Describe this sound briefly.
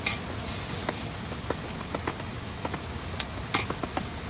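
Chicken neck meat sizzling on a hot griddle over a gas burner.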